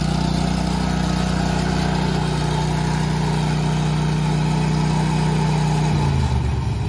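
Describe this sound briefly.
Wright Velke 36-inch walk-behind mower's engine, just started, running.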